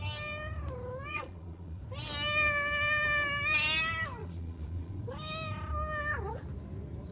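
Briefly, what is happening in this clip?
Domestic cat meowing over and over, the calling meows of a mother cat to her kittens. About four long, drawn-out meows with a wavering pitch alternate with shorter meows in between.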